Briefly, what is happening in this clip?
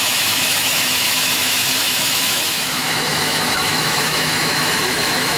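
Steam locomotive Mh.6 standing at rest and letting off steam: a loud, steady hiss.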